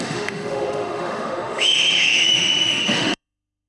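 Referee's whistle blown in one long shrill blast starting about one and a half seconds in, over players' voices and a ball knocking on the wooden floor in a large echoing sports hall. The sound cuts off suddenly after the blast.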